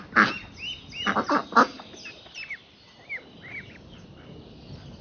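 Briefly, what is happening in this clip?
Farmyard fowl calling.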